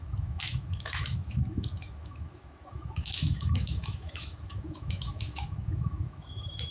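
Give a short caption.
Clear plastic sleeve around an RO membrane cartridge crinkling and crackling irregularly as the cartridge is turned over in the hands.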